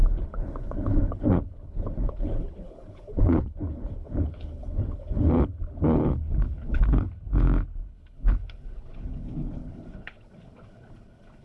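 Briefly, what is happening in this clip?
Water sloshing and splashing around an underwater camera as it goes from the surface down into the sea, with a heavy low rumble and many irregular knocks and clicks.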